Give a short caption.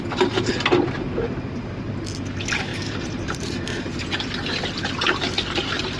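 Small clicks and rattles of plastic squid jigs being handled, over water trickling and a steady low hum.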